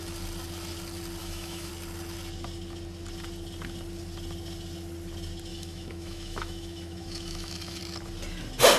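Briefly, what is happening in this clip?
Electric potter's wheel running with a steady hum while a loop trimming tool scrapes the foot ring of a leather-hard clay pot.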